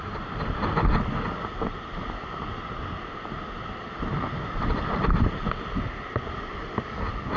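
Steady wind noise on the microphone with a few sharp thumps, the loudest about four and a half seconds in: footsteps on a rocky coastal path.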